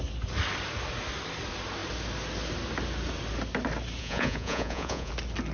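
Water hissing from a hose spray nozzle as it rinses sanding slurry off wet-sanded paint on a boat hull, lasting a few seconds and stopping about two-thirds of the way in; scattered knocks and clicks follow.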